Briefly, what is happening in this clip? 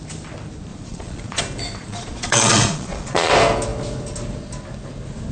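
A cabinet being opened and rummaged through.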